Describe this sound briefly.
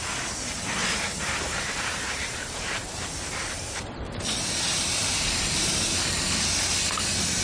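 Garden hose spray nozzle hissing steadily as it waters the garden.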